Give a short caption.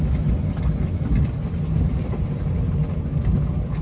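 Car driving on a rough dirt road, heard from inside the cabin: a steady low rumble of tyres and engine.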